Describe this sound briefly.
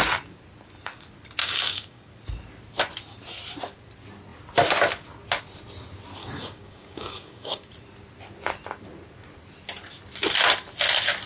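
Repotting noises: plastic plant pots, potting mix and an aluminium foil tray being handled, heard as a run of irregular crinkles, scrapes and light knocks.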